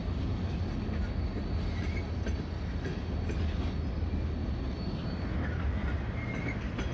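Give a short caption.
Freight train passing.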